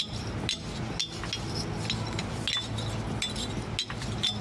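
Pieces of mangrove binchotan white charcoal knocked together by hand: about a dozen sharp clinks at irregular spacing, roughly two a second, each with a short metallic ring. The iron-like ring is the mark of this hard charcoal, burned in a steel kiln.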